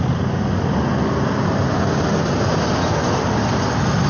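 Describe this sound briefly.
A stream of cruiser motorcycles riding past on a curving road, their engines rumbling steadily as one after another goes by.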